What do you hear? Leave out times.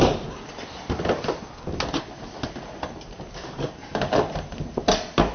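Irregular metallic clicks and knocks as the ends of corrugated COLORBOND steel roofing sheets are turned up with hand pliers, one corrugation at a time, with short pauses between. Turning the ends up keeps wind-driven rain out at the top of a low-pitched roof.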